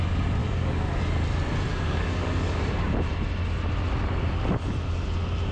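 Honda Dio scooter being ridden along the road: engine, road and wind noise in a steady, loud rumble.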